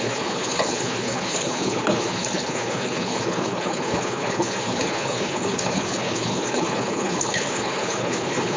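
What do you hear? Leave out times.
Sliced onions, green chillies and curry leaves sizzling in hot oil in an electric cooker's pot, stirred with a wooden spatula that scrapes and taps against the pot now and then.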